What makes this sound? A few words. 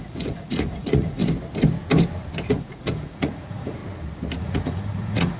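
padlock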